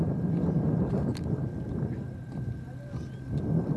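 Jet airliner engines on the runway: a dense low rumble with a thin steady whine above it, fading gradually.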